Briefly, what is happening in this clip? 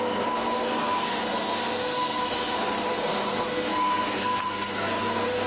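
Steady industrial din of a working shipyard.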